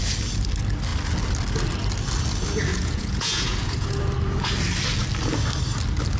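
Sprouted rice seed being scattered by hand onto mud-filled seedling trays: soft, irregular rustling and pattering over a steady low rumble, with one sharper rustle or knock about three and a half seconds in.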